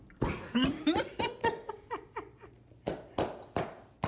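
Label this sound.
shoe slap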